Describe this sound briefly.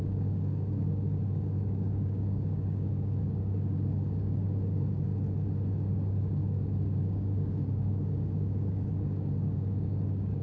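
ATR 72-600 turboprop engines and six-bladed propellers running steadily in flight, heard inside the cabin beside the engine: a loud, even drone with a strong deep hum and a stack of lower tones above it.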